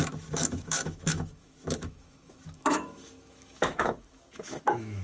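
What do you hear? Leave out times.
Ratchet wrench clicking in quick runs as it tightens the rear differential's filler plug.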